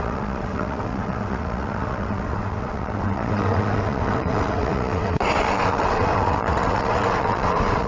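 A boat engine running with a steady low hum, with water moving around the hull. About five seconds in, a louder rushing noise comes in suddenly and holds.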